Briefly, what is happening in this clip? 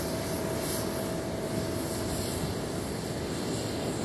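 Airbus A350-900 jet engines running, loud, with a whine that falls slowly in pitch.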